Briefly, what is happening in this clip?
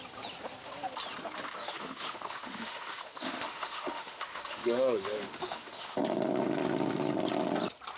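Water poured from a bucket into a plastic basin in four long pours, the last one deeper in tone. A short call from the farmyard fowl comes between the third and fourth pours.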